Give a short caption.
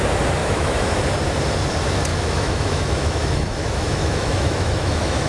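Steady rushing noise on the flight deck of an Airbus A320 in flight, with a low rumble underneath: airflow and ventilation noise during the descent.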